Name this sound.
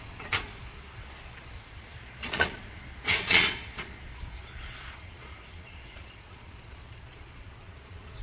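railway car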